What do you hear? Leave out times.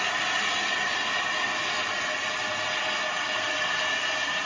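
Small steam tank locomotive hissing steadily with escaping steam as it moves slowly along the platform.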